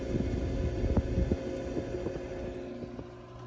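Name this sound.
gas furnace burner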